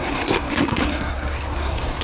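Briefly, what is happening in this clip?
Clear plastic bag crinkling and rustling as a new oil filter is pulled out of it by gloved hands.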